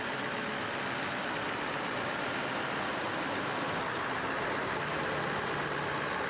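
Lorry diesel engine running steadily.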